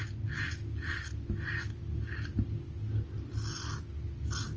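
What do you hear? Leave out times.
Merkur Futur double-edge safety razor shaving lathered stubble.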